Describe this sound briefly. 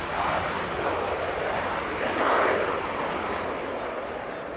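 F-22 Raptor's twin Pratt & Whitney F119 turbofans on a low pass and climb-out: a high whine over the jet rush as it comes by.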